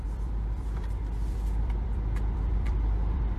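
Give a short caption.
Low steady rumble of a car's engine heard inside the cabin, with a few faint clicks.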